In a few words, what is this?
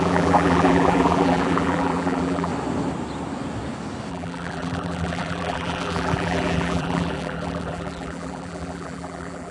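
road traffic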